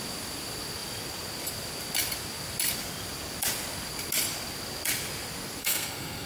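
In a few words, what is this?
hoe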